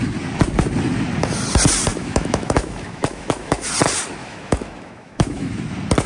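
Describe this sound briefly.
Rockets from a 30-shot rocket rack firing one after another.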